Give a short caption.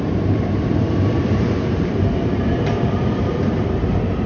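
E3 series Shinkansen trainset pulling out and gathering speed.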